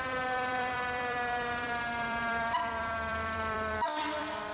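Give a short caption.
Fire engine's mechanical siren winding down: one long wail falling slowly and steadily in pitch, over the rumble of the truck's engine, with a few short hisses.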